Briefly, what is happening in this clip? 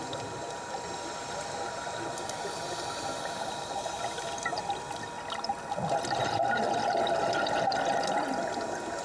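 Scuba regulator exhaust bubbles as a diver breathes out underwater.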